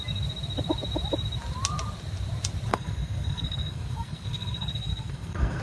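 Red junglefowl rooster clucking faintly: a quick run of four or five short clucks about a second in, with a few soft rising-and-falling calls around it. A steady high-pitched whine runs beneath and stops near the end, where a rush of noise comes up.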